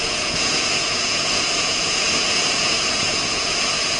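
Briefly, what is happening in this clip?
Waterfall pouring down a rock face and splashing close by: a steady, unbroken hiss of falling water.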